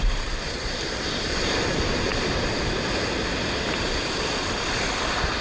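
Sea surf breaking and washing in a steady rush, with wind on the microphone and one low wind buffet about half a second in.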